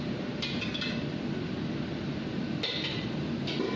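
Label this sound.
wok and plate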